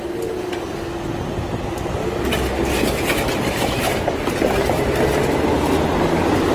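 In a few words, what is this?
level crossing barrier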